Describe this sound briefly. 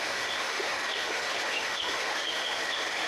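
Outdoor ambience of light rain pattering.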